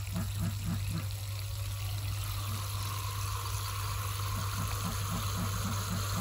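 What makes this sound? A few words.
water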